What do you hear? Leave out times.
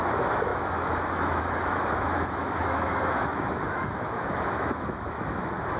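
Steady street noise: a continuous rumble of city traffic.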